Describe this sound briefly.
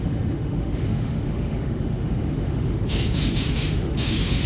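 Tuba TH101AG gravity-feed spray gun hissing steadily as it lays clear coat onto a bumper.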